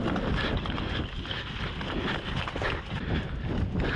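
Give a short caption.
Footsteps of a person moving quickly over dry grass and dirt, a dense run of irregular thuds, with wind buffeting the camera microphone.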